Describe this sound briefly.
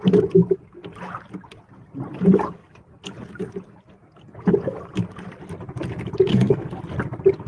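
Irregular knocks and thumps on a small wooden outrigger fishing boat, gear and paddle bumping the hull, with water moving against the boat.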